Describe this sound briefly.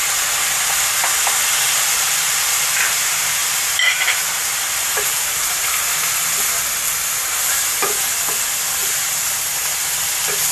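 Shredded chicken sizzling as it fries in a stainless steel pan.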